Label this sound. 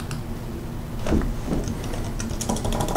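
computer keyboard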